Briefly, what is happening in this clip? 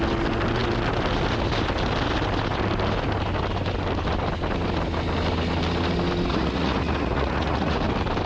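Motorcycle engine running under way, its pitch drifting a little with speed, under steady wind rush on the microphone.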